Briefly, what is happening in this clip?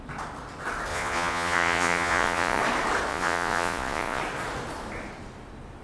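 Audience applauding.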